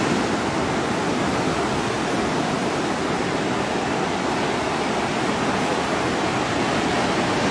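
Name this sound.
ocean surf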